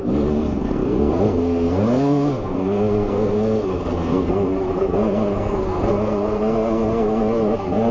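2006 KTM 200 XC's single-cylinder two-stroke engine running under load as the dirt bike climbs a trail. The revs rise and fall with the throttle, most clearly around one and a half seconds in.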